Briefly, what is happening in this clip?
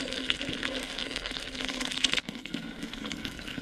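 Water pouring.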